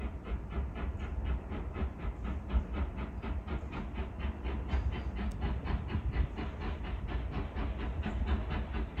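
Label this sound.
steam train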